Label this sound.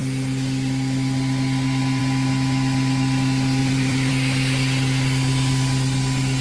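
belt grinder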